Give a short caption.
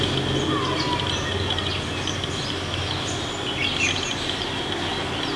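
Woodland ambience: a steady high-pitched buzz with scattered bird chirps and short whistles over a low background rumble.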